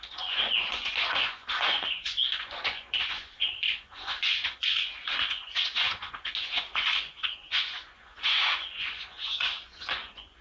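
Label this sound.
animal calls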